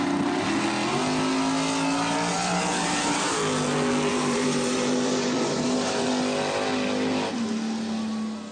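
Drag racing car engine at full throttle, very loud, its pitch stepping several times as it runs down the strip, then fading away near the end.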